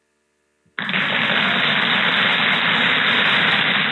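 About a second of silence, then a loud, steady rushing noise with a low rumble starts abruptly and carries on unchanged.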